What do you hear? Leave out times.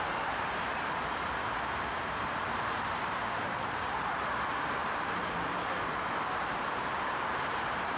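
Steady city street traffic: cars and scooters passing on the road beside the sidewalk, as a continuous wash of noise.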